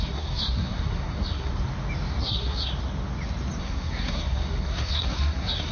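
Small bird giving short high chirps, often in pairs, every second or so, over a steady low outdoor rumble.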